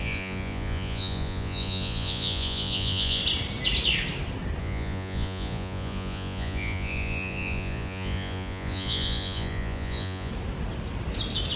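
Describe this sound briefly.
Songbirds singing.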